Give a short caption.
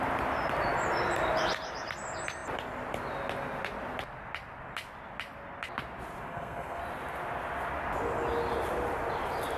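A hammer driving wooden branch stakes into the ground.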